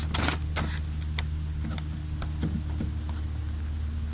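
Knife tip cutting a paper deer tag against a plastic truck bed liner: a few small scratchy clicks, most in the first second and a half, over a steady low hum.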